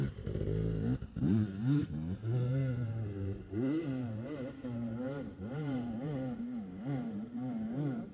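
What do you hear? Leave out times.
Dirt bike engines revving, the pitch rising and falling quickly over and over.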